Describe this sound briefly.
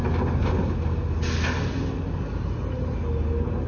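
SANY SY215C hydraulic excavator's diesel engine running steadily under load, with a faint steady whine, as it digs and loads soil.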